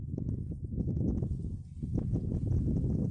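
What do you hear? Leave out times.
Wind buffeting the phone's microphone.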